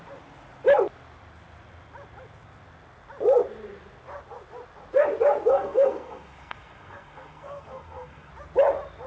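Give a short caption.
A dog barking.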